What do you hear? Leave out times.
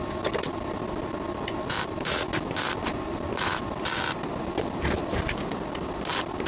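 MIG welder striking short arcs over and over.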